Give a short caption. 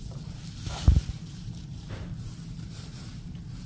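Handling noise from adding diced onions to a stainless steel mixing bowl by a plastic-gloved hand: faint rustling over a low hum.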